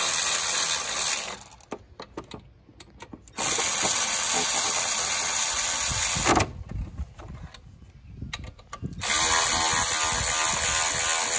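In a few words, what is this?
cordless ratchet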